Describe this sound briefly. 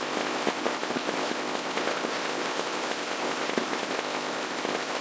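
Steady hiss of a large gymnasium hall.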